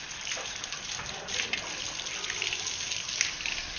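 Water running and splashing steadily as a motorcycle is rinsed and washed by hand, with a few sharp splashes.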